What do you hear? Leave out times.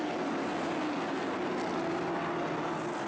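Several stock-bodied racing truck engines running around a short oval, their pitch sweeping up and down again and again as trucks come off the turns and go past.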